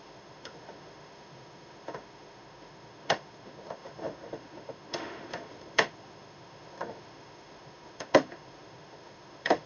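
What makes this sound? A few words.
lock picking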